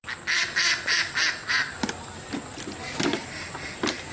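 A duck quacking five times in quick succession, followed by three short sharp clicks.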